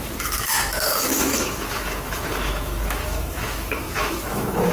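A crisp pani puri shell crunching as it is bitten whole with its spiced water, a loud wet crunch about half a second to one and a half seconds in, followed by quieter chewing crackles.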